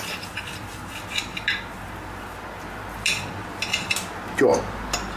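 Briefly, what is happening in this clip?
Knife and fork cutting a steak on a plate: scattered clicks and scrapes of the cutlery against the plate.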